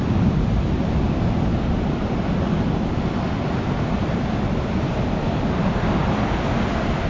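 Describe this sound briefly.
Ocean surf breaking and washing up a sandy beach.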